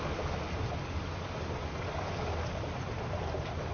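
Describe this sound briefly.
A car driving in rain: an even hiss of rain and tyres on a wet road over a steady low rumble, with a few faint ticks.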